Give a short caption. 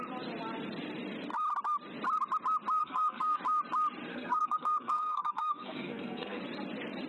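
Zebra dove cooing.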